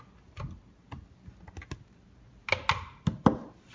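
Light clicks and taps of small plastic toys being handled: a toy car parked and a plastic figure lifted out, with a louder cluster of clicks about three seconds in.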